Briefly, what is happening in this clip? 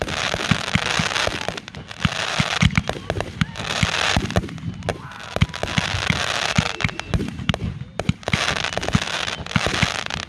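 Aerial fireworks firing in rapid succession: many sharp bangs of launches and bursts follow one another throughout, over a dense crackle from the bursting stars.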